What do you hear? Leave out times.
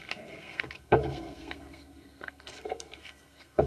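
A glue stick being rubbed over paper on a tabletop, with about six sharp knocks on the table at irregular intervals, each ringing briefly, and paper rustling between them.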